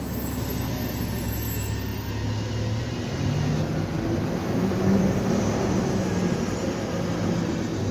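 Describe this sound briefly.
Republic Services automated side-loader garbage truck's diesel engine running.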